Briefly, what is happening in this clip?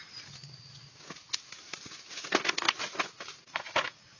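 Long bamboo poles dragged and handled over dry ground, knocking and rattling against each other.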